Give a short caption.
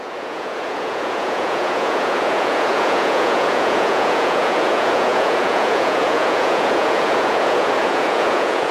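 Steady hiss of FM static from a handheld ham radio receiver with its squelch open, tuned to the SO-50 satellite downlink with no voice coming through.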